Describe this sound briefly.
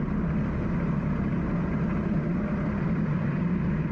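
Small go-kart engine running steadily under way.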